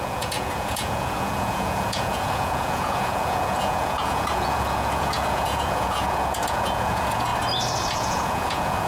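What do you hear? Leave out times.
Irregular light metallic clicks and taps of a small wrench on the exhaust rocker arm's adjuster and lock nut of a Honda GCV190 engine as the valve clearance is set.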